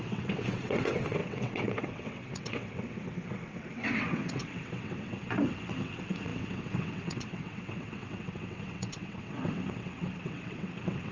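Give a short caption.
Onion pakodi deep-frying in hot oil in a kadai, sizzling steadily.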